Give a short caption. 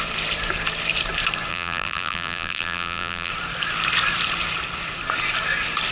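River water lapping at the shore, a steady trickling hiss broken by many small irregular splashes and clicks.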